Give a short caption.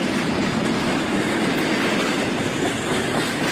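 Long CSX intermodal freight train of double-stacked container well cars passing close by: a steady, loud rumble with the clickety-clack of wheels over rail joints.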